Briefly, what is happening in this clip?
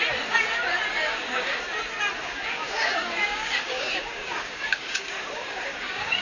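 Crowd chatter: many people talking at once, voices overlapping.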